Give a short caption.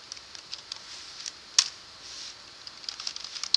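Typing on a computer keyboard: irregular runs of key clicks.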